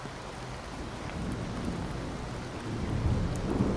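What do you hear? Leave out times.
Steady rain falling.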